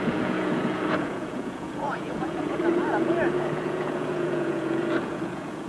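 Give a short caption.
Motorboat engine idling steadily.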